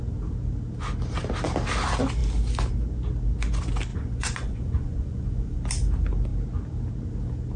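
Handling noise: scattered light clicks and rustles as the PosiTector gauge and the hinged Defelsko calibration standard case are picked up and moved, over a low steady hum.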